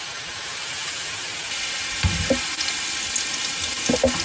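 Drops of gram-flour boondi batter frying in hot oil in an aluminium kadai: a steady sizzle with scattered crackles. A few light knocks of metal utensils come about two seconds in and again near the end.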